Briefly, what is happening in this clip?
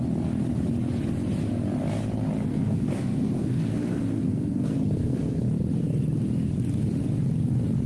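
Small motorcycle engine running close and loud while hauling a load of oil palm fruit bunches, its pitch rising and falling as it is revved.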